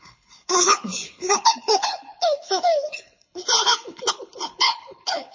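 Baby laughing in rapid bursts of giggles, in two long runs with a brief pause between them.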